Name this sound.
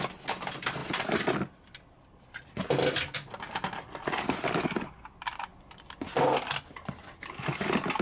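toy cars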